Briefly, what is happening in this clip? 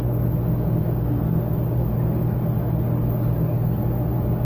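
Aquarium equipment humming steadily at a low pitch: the air pump driving the bubble curtain and the circulation pumps, with the bubbles as a light hiss underneath.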